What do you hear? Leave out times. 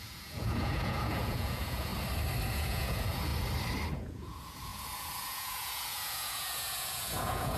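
Sea blowhole in lava rock exhaling: a long rushing hiss of air and spray forced up out of the hole.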